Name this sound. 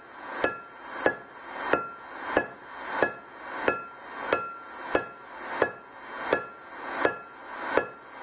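forging hammer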